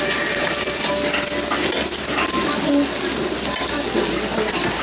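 Cheese sticks shallow-frying in hot oil in a wok: a steady sizzle with scattered crackles and two sharper pops.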